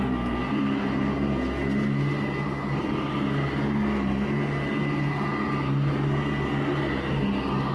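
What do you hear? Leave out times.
Sanitaire SC886 commercial upright vacuum running steadily while it is pushed over carpet, its motor hum shifting in pitch and strength with each push and pull stroke. Scattered faint ticks are heard as dirt and grit are picked up.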